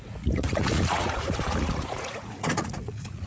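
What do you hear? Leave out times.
Water splashing against a boat's side as a hooked sturgeon thrashes at the surface and is grabbed.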